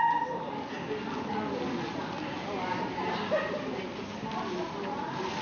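A dog yelps once sharply, the loudest sound, then gives a second, softer yelp a few seconds later, over the steady chatter of a busy pedestrian shopping street.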